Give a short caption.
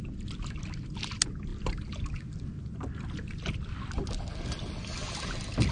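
Wind buffeting the microphone and water moving against a Hobie Outback fishing kayak, with scattered small clicks and knocks.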